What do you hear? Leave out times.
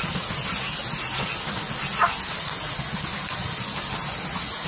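A steady, high-pitched trill of night insects.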